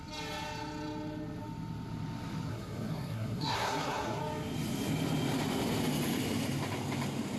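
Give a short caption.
Indonesian passenger train hauled by a CC206 diesel-electric locomotive.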